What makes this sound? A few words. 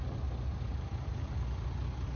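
truck engine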